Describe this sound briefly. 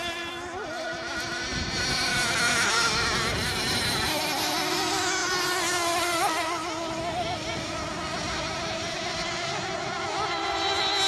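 Several racing model hydroplanes' small engines whining at full throttle as they circle the course, their pitch rising and falling as each boat passes. The sound swells and fades several times as the boats come near and go away.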